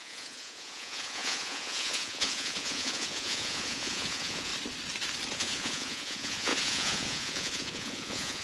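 Mountain bike rolling along a dirt trail: a steady rush of tyre and wind noise that grows a little louder about one and a half seconds in, with a few sharp knocks from the bike.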